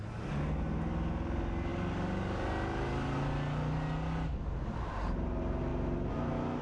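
Supercharged Chevy 350 small-block V8 with a Weiand 144 blower, accelerating under throttle: the engine note climbs in pitch, breaks off briefly about four and a half seconds in, then climbs again.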